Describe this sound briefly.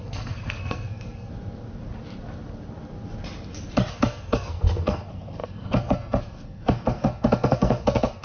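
Paintball markers firing: scattered single shots and quick strings of shots.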